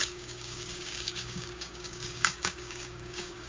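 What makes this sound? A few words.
bubble wrap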